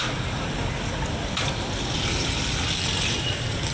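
Steady rumble of road traffic, with two short sharp taps about a second and a half apart.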